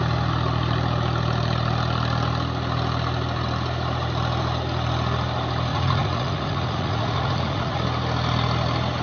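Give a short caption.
Sonalika 47 RX 4WD tractor's diesel engine running steadily under load, driving a rotavator that churns flooded paddy mud.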